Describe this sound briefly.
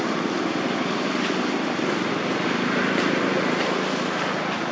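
Steady outdoor rushing noise, even and unbroken, with faint scattered ticks.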